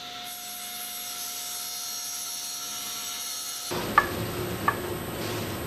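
Table saw running as it splits a melamine-faced particleboard panel in two: a steady high whine, turning into a fuller, lower noise about four seconds in, with two light knocks.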